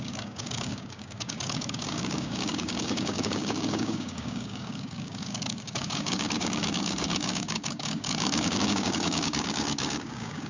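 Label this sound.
car engine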